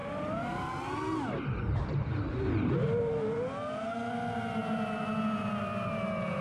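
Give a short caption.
FPV racing quadcopter's brushless motors and propellers whining.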